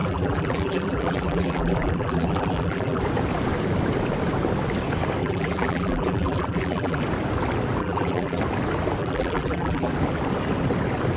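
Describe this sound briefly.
Steady, even rushing noise of flowing water, unbroken throughout.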